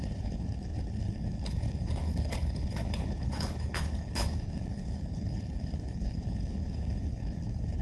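Low steady room hum with a few faint plastic clicks between about one and a half and four seconds in, from test-tube caps and a reagent dropper bottle being handled while drops are added to culture tubes.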